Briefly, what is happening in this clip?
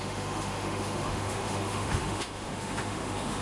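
Aquarium air stone bubbling with a steady fizzing hiss over the constant low hum of the tank's pump, with a few light clicks.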